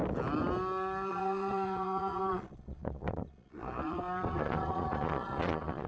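A cow mooing twice: two long, steady moos, the first starting about a second in and lasting nearly two seconds, the second starting about four seconds in.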